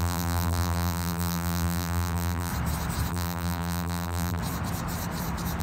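Wet sanding stick scrubbing over a carved Wonderstone piece in quick, even strokes, wet sanding to remove the file scratches from the stone.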